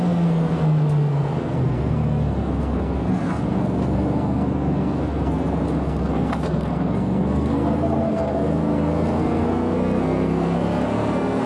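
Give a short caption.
1989 Pontiac Firebird Trans Am engine heard from inside the car at track speed.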